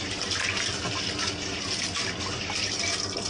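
Split lentils being washed by hand in water inside an aluminium pressure cooker: water swishing and sloshing, with a few sharp clinks against the pot.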